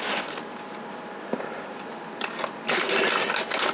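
Paper rustling and crinkling as a small folded paper packet is handled and unwrapped by hand. There is a short spell at the start, a quieter gap, then denser crinkling over the last second and a half.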